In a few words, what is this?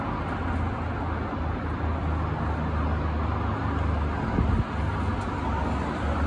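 traffic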